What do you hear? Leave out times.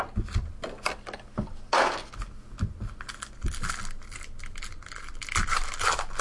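Plastic wrap and foil trading-card pack wrappers crinkling and tearing in the hands.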